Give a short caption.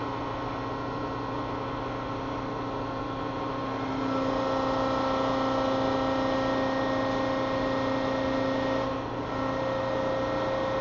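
An 18" x 72" Landis universal cylindrical grinder running under its hydraulics, a steady machine hum with a held whine, while the table traverses back and forth.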